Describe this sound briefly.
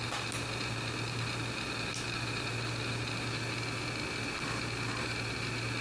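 Scissor-style cat nail clippers snipping a cat's claws: a few sharp, irregularly spaced clicks over a faint steady hum.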